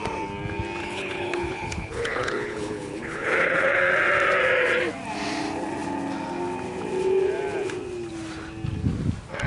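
Dromedary camels calling at a feeding trough: long, drawn-out calls, with one louder, harsher call about three and a half seconds in.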